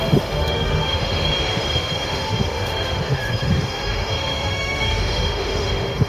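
Irish Rail 071 class diesel locomotive's EMD two-stroke V12 running steadily as it moves slowly over the yard points. Its wheels give a steady high-pitched squeal on the curved track.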